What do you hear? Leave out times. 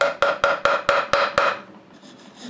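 A hacksaw cutting through wooden dowels set in Bondo body filler, in quick back-and-forth strokes with short breaks between runs.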